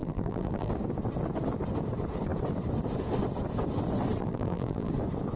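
Moving Indian Railways passenger train heard from an open carriage window: steady rumble and rush of wind buffeting the microphone, with frequent clatter from the running gear.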